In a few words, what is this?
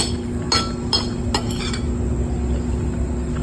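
spoon and bowl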